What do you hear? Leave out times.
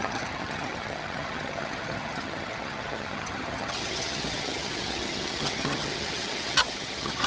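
Steady rush of running water.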